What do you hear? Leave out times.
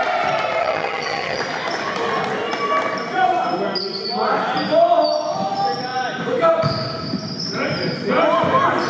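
Indoor basketball game: a ball bouncing on the gym floor amid shouting voices of players and spectators, echoing in a large hall.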